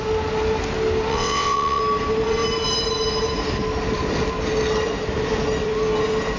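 Santa Cruz Big Trees & Pacific Railway passenger train rolling past, its cars rumbling along the rails with a steady, high wheel squeal. Shriller squeals join from about one and a half to three and a half seconds in.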